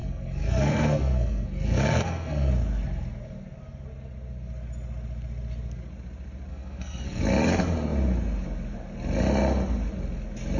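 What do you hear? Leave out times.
BMW E90 320i's four-cylinder engine revved over and over at standstill through an aftermarket quad-tip exhaust.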